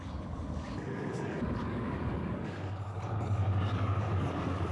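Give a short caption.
Indian Railways train passing at speed: rumble and rattle of the wheels on the track.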